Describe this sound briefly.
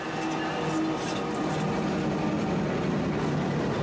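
Freight train passing a grade crossing at close range.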